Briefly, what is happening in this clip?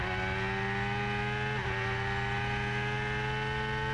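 BMW S1000RR inline-four engine running hard at high revs.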